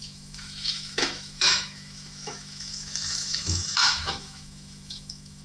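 Green beans and bacon sizzling in a frying pan while being stirred, with a few sharp knocks of a spoon against the pan, the loudest about one and a half seconds in and again about three and a half seconds in.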